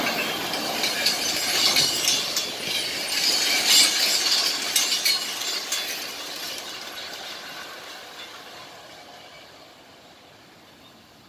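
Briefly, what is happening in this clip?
Electric freight train passing.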